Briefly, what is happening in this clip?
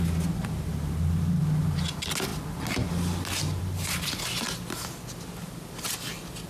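Trading cards being flipped through by hand.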